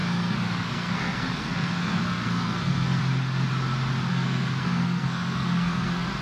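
Steady low mechanical hum with a hiss over it, like fans or air handling running in a large room. The hum's pitch drops slightly about three seconds in.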